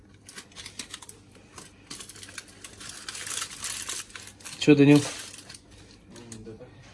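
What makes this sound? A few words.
aluminium foil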